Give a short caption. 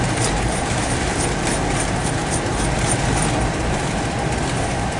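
Steady whirring of a running machine.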